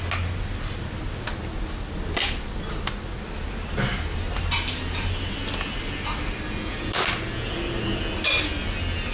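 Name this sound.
DVD drive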